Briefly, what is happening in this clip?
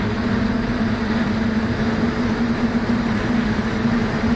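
DJI F450 quadcopter's motors and propellers humming steadily in flight, heard from its onboard camera.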